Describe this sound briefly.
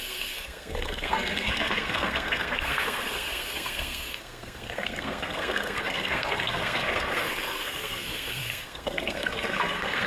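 A scuba diver's regulator breathing heard underwater.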